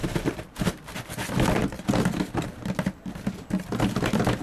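Cardboard shipping case of trading-card boxes being handled open: flaps rustling and scraping, with irregular light knocks and taps as the wrapped boxes inside shift.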